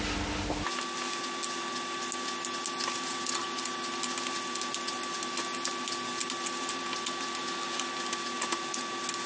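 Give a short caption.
Scattered light clicks and taps, irregular and brief, of hands handling cardstock and small cut white pieces on a craft mat.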